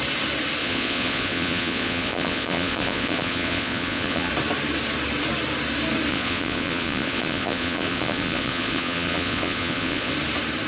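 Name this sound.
frying meat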